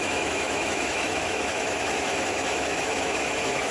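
Creality CR-10 3D printer running mid-print, a steady mechanical whir.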